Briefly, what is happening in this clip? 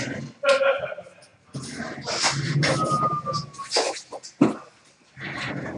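Handling noises of cardboard card packs and a shipping box being gathered on a counter: scattered knocks and rustles.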